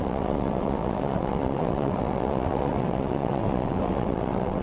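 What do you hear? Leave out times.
Polaris snowmobile's two-stroke engine running under way, with a steady droning note over track and trail noise.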